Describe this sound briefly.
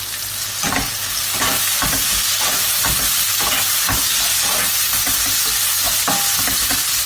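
Chopped tomatoes and onions sizzling in hot oil in a non-stick frying pan: a steady hiss, broken by scattered knocks and scrapes as a plastic slotted spatula stirs them. This is the onion, ginger, garlic and tomato base of a curry gravy being fried.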